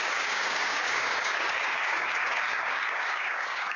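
Audience applauding, loud and steady.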